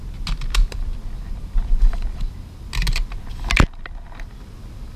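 Handling noise of gear rubbing and knocking against the camera: scattered clicks, scrapes and rustles, with a rustling burst at the start and a sharp knock, the loudest, a little after three and a half seconds in.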